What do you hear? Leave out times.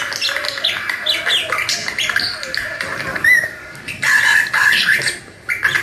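Budgerigar chattering and warbling: a rapid, unbroken run of chirps and squawks.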